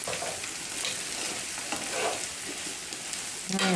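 Canned corn frying in a skillet: a steady sizzle, with a spoon stirring and scraping through it and clicking on the pan a few times. Near the end, a short low hum that falls slightly in pitch.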